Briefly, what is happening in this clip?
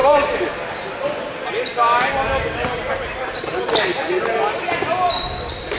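Basketball game sounds on a gym floor: sneakers squeaking, the ball bouncing, and short shouted calls.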